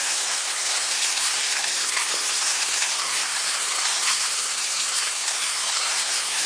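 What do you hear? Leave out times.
Thunderstorm rain falling steadily: an even hiss with no breaks.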